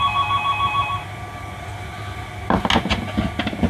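A telephone rings briefly, a fast warbling trill lasting about a second. From about two and a half seconds in, the plastic handles of insulated screwdrivers click and knock sharply as they are handled at their plastic case.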